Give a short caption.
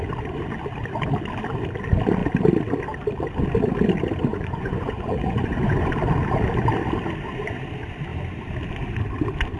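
Underwater scuba sounds.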